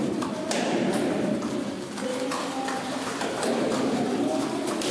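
Scattered taps and thuds at irregular intervals, with indistinct voices in the background.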